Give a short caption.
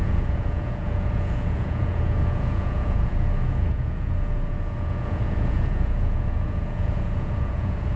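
A boat's engine running steadily under way: a constant low rumble with a steady droning hum, mixed with the noise of wind and water moving past the boat.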